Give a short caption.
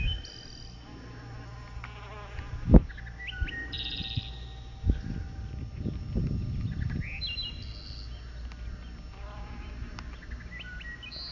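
Birds chirping and calling in short high phrases.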